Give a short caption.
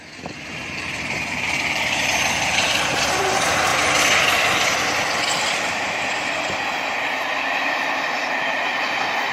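A passenger train of coaches passing close by.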